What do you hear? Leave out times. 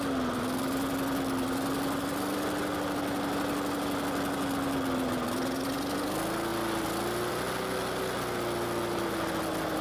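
Briggs & Stratton lawn mower engine running on straight rubbing alcohol, its speed wandering up and down.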